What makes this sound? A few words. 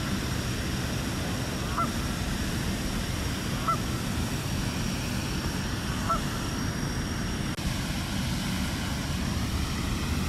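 bird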